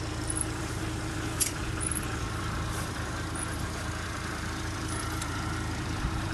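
Feed-chopping machine running steadily as it chops forage, a continuous even hum with a steady tone.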